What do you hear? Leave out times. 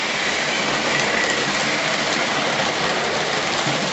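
Tri-ang OO-gauge model steam locomotive hauling a train of wagons around the layout: a steady rushing rattle of small wheels on the track and the running motor.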